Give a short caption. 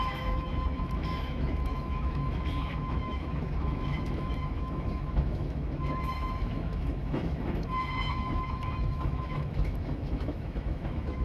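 Steam-hauled park passenger train running, heard from aboard the coach: a steady rumble of wheels on rails, with a thin high tone that comes and goes several times.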